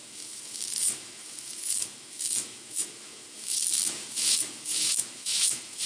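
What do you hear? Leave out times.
Manscaped Plow 2.0 safety razor with a Wilkinson Sword Classic blade scraping through lathered stubble on the neck in short strokes on an against-the-grain pass.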